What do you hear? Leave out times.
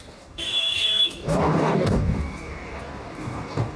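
A few knocks of wood being handled.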